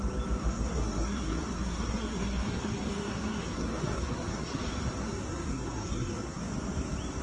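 Distant diesel-hauled freight train running, a steady low rumble with a faint engine drone. A faint short high chirp repeats about once a second.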